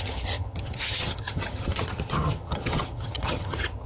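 Scraping, rustling and small clicks of hands pushing thin EL wire into a gap in the car's plastic dashboard trim, with a sharper click about one and a half seconds in.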